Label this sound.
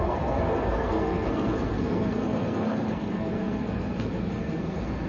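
garage door opener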